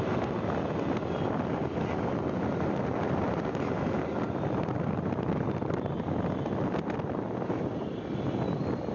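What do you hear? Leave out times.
Steady wind rush over the microphone of a phone on a moving motor scooter, with the scooter's engine and road noise underneath.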